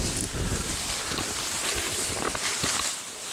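Soybean leaves and stems rustling and brushing as a hand pushes through the plants, with a scattering of soft crackles.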